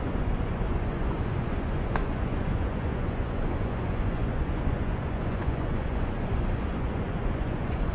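Night insects, crickets or similar, trilling in steady high-pitched tones over a constant hiss. One faint click about two seconds in.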